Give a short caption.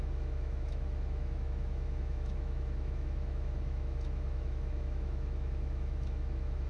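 Tadano 180G-5 crane's engine running steadily, heard from inside the operator's cab: a loud, even low drone with a steady hum on top.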